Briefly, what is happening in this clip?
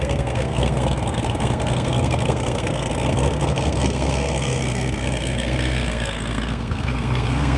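The 1500 hp race Corvette's engine, running with no catalytic converters, idling loudly as the car creeps off at low speed.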